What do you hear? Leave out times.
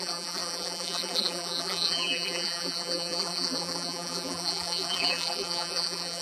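Forest ambience.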